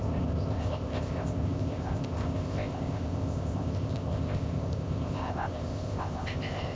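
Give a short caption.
Cabin noise inside a moving passenger train: a steady low hum over a constant rumble of running gear, with indistinct voices faintly in the background.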